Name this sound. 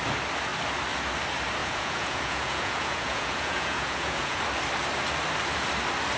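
rain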